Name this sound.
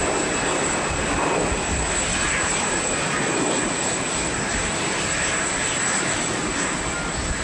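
jet airliner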